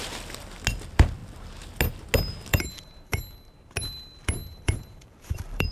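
A hatchet head hammering a metal tent stake into stony ground: about a dozen sharp clinking strikes, roughly two a second, each with a brief high ring.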